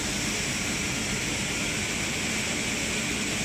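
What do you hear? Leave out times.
Rösler shot blasting machine running: a steady, loud rushing roar with a high hiss, the noise of its blast wheels throwing abrasive shot at steel.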